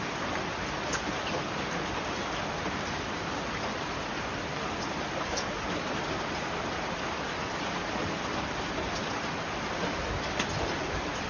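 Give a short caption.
Steady rain falling, with scattered sharp drops ticking through it.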